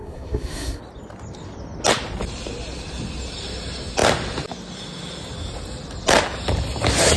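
Three sharp, loud cracks about two seconds apart: fixings being driven into the roof during membrane and batten work.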